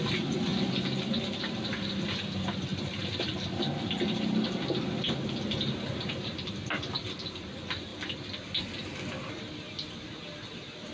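Cubed potatoes frying in hot oil in a stainless steel wok: a steady sizzle with scattered sharp pops and crackles, and the wooden spatula knocking and scraping against the wok while stirring. The sizzle gets gradually quieter in the second half.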